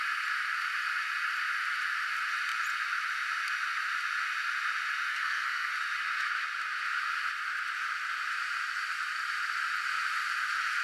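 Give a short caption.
Steady rushing cabin noise of an airliner descending on approach, airflow and engine noise blended into an even hiss that sounds thin, with no low rumble.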